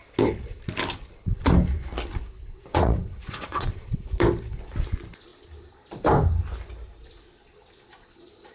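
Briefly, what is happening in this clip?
Long wooden pestle pounding sticky rice dough in a wooden mortar.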